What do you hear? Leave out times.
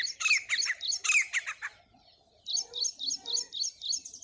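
Grey francolins calling.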